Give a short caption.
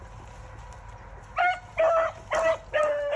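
A beagle-type rabbit hound bawling on a rabbit's track.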